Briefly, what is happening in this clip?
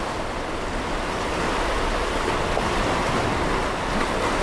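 Ocean surf washing into a sinkhole in shoreline rock and churning.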